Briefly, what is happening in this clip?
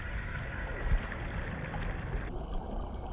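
Electric 1/10-scale RC crawler truck with a 27-turn brushed motor ploughing through a deep mud puddle. Mud and water slosh and splash steadily over the running motor and drivetrain.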